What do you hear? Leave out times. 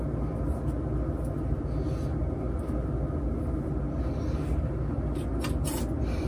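Steady low rumble.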